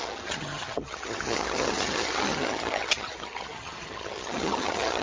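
Small waves washing and splashing against jetty rocks, with wind buffeting the microphone. Two sharp clicks stand out, one about half a second in and one past the middle.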